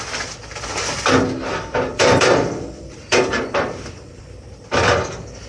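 Clunks and clatters of hard objects being handled and set down, in about five separate bursts. Some carry a short metallic ring, and the loudest comes a little before the middle.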